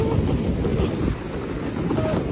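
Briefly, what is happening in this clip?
Wind buffeting a phone's microphone over surf breaking below an ocean pier: a steady, loud rumble.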